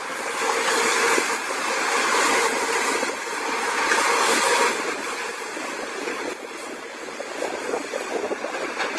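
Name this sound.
excavator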